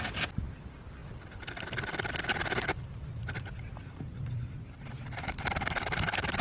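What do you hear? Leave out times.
Improvised bow saw, a saw blade strung on a bent green sapling, cutting through a thin green sapling in quick back-and-forth strokes.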